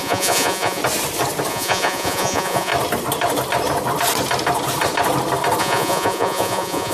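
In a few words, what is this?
hamster wheel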